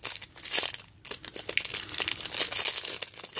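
Foil wrapper on a pack of crackers being torn and peeled open by hand: a dense, irregular crinkling and crackling of the foil, with a brief lull about a second in.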